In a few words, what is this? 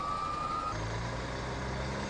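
siren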